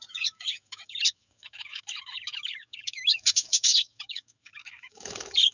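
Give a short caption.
Budgerigars chirping and chattering.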